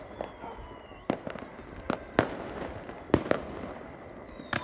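Fireworks going off: about ten sharp bangs at irregular intervals, with thin whistles that fall slowly in pitch between them.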